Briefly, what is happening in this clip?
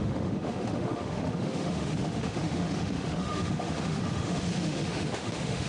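Passenger train running on the line: steady rumble with clattering wheels over the rails and wind rushing past the open window.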